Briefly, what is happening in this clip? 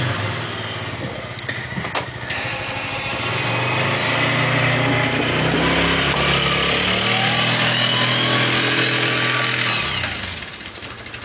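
ATV engine running as it plows snow with a front blade.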